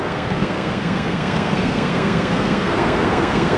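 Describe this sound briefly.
Steady rush of wind and propeller noise picked up by the onboard camera of an electric RC plane in flight.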